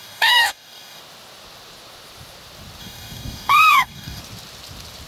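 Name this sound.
hunting call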